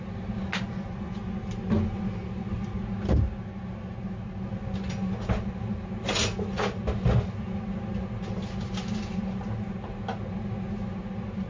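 A few sharp knocks and clicks of kitchen things being handled at the stove, the loudest about three and a half seconds in and a short cluster of them a few seconds later, over a steady low hum.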